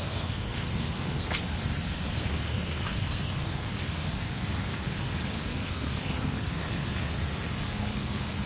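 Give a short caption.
Steady, high-pitched insect chorus of crickets, with a few faint sharp pops scattered through it.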